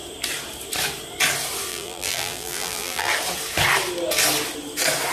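Wooden spatula stirring and scraping powdered sugar into roasted gram flour in a steel kadhai, in repeated uneven scraping strokes, a little under two a second.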